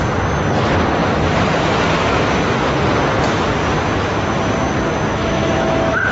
Poznan, Piatkowo district, parking lot of Makro wholesale outlet - parking lot
walking around cars the parking lot. shoppers moving around with shopping trolleys, unloading goods, cars arriving and leaving, phone conversations.
Poznan, Poland, 13 March